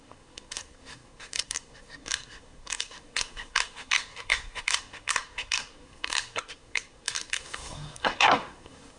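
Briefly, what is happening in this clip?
Cooked king crab leg shell being cracked and snapped apart by hand: a run of sharp crackles and cracks.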